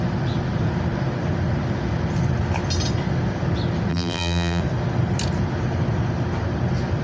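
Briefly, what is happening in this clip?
Steady low rumble of outdoor traffic noise.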